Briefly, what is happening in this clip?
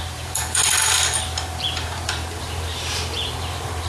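Scattered metallic clicks and clinks of a 12 mm socket wrench and bolts as the front brake caliper bolts of a Triumph Scrambler motorcycle are undone.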